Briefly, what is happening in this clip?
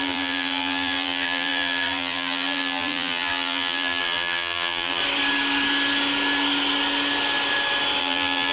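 Vacuum cleaner running steadily.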